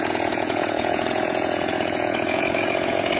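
Stihl chainsaw running steadily without cutting, then cutting off abruptly near the end.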